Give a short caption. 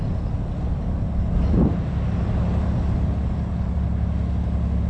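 Steady low engine drone with a constant hum.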